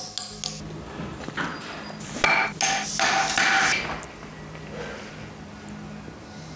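Hammer striking a steel chisel on stone: a quick run of sharp taps about four a second, then a few more spaced blows a couple of seconds later. Near the end a loud, steady power-tool cutting noise starts abruptly.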